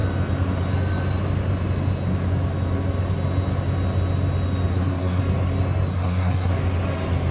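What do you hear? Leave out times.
Liebherr 984 hydraulic excavator's diesel engine running steadily under working load.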